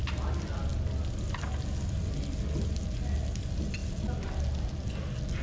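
Jeju black pork sizzling on a tabletop barbecue grill, with scattered crackles and spits over a steady low rumble.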